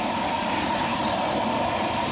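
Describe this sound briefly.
Propane weed-burner torch running with a steady rushing noise, its flame firing into a charcoal kettle grill to light the coals.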